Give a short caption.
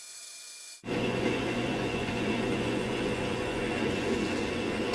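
Horizontal metal-cutting bandsaw with a new blade running and cutting through a 2-inch steel bar, a steady sound with a high ringing note.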